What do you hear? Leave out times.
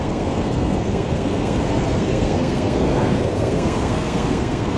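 Heavy surf breaking and washing over rocks, mixed with wind rumbling on the microphone.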